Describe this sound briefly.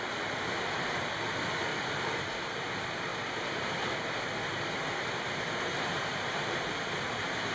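EF510 electric locomotive hauling 24 series sleeper coaches pulls out of a station and rolls past along the platform: a steady, even running noise of the train.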